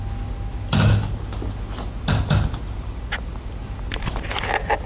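Petit Brabançon puppies shifting about in a padded fabric dog bag: a dull bump about a second in, two softer bumps a little past two seconds, then a quick run of sharp clicks and scrapes near the end.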